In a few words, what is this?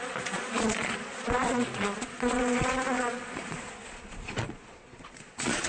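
honeybees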